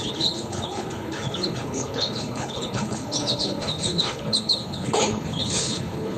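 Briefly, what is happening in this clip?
Newly hatched chicks peeping over and over in short, high chirps.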